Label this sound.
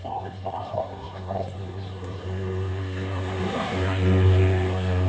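dove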